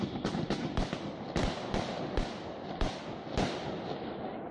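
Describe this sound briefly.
Fireworks going off: many sharp bangs and crackles in quick succession.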